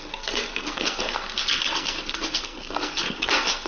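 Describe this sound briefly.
Two people biting into and chewing sweet red grapes close to the microphone, ASMR-style, as a dense, irregular run of short clicks.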